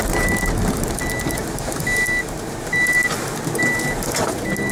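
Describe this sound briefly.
Mitsubishi Mirage's engine heard from inside the cabin, revving up and falling back again and again as it is driven hard around a grass course, over rough tyre and body noise.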